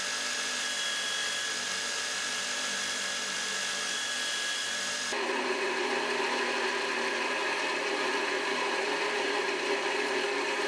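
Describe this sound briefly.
Electric belt grinder running with a steel hilt fitting pressed against the belt: a steady rasping grind over the motor's hum.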